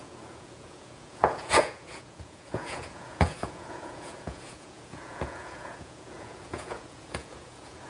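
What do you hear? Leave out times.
A bench scraper cutting pretzel dough into pieces.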